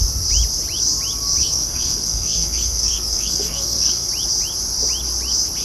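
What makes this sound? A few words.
insects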